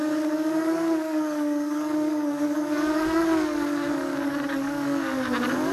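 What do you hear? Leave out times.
ZMR250 racing quadcopter's brushless motors and propellers whining, picked up by the camera mounted on its frame. The pitch wavers up and down with the throttle and drops.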